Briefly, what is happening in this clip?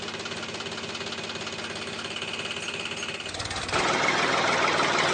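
Tractor engine running steadily.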